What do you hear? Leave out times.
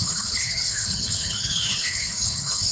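Steady, high-pitched insect chorus.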